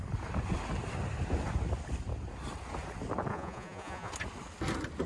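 Wind blowing on the microphone over water washing along a sailboat's hull under way. A man's voice begins near the end.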